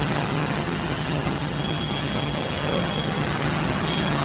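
Jalebi frying in a kadai of hot oil: a steady sizzling hiss as batter is piped in spirals into the oil, over a low rumble.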